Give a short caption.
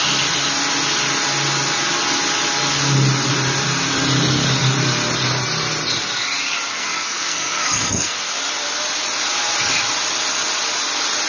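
Maktec corded electric drill running steadily and slowly, its bit grinding through a ceramic mosaic wall tile.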